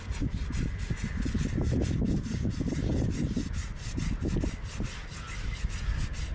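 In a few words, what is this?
scrubbing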